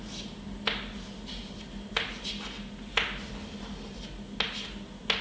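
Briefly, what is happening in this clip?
Chalk tapping and scraping on a blackboard while small shapes are drawn: about ten sharp, irregularly spaced ticks.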